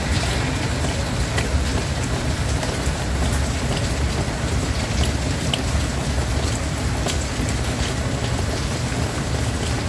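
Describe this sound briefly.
Steady rain falling: an even hiss with scattered sharper drop impacts.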